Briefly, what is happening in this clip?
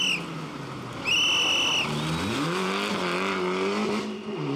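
Fiat Egea rally car's turbocharged 1.4 T-Jet four-cylinder engine at full throttle on a gravel stage.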